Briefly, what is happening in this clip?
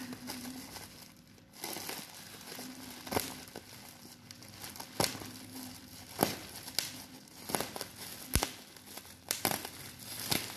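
A parcel's black plastic mailer wrap and clear tape crinkling and crackling as hands pull it open, with many irregular sharp crackles.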